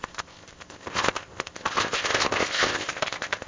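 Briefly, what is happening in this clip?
Handling noise from plastic action figures and their packaging: a scatter of clicks and taps.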